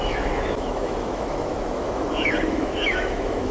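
Outdoor ambience: a steady background hiss and low rumble, with a few short bird chirps, two clearer downward chirps near the end.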